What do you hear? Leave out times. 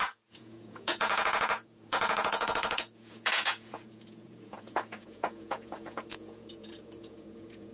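Hammer striking a steel punch held against the edge of a core plug in a Porsche GT3 Mezger (M96.79) aluminium engine block.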